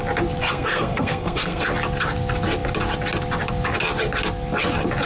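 Metal spoon stirring and scraping a thick butter-and-flour roux around a small saucepan, in repeated irregular strokes a few times a second, over a faint steady hum.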